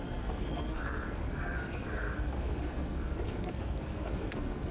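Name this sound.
bird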